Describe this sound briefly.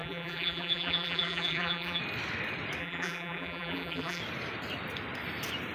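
Birds chirping.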